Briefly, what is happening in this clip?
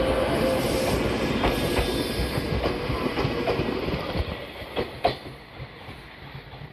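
Ueda Electric Railway 1000-series electric train (ex-Tokyu 1000) running past close by and pulling away: a steady whine with wheels clicking on the rails.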